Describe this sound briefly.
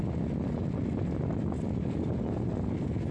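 Wind buffeting the microphone of a handlebar-mounted phone on a moving bicycle: a loud, steady rumbling roar.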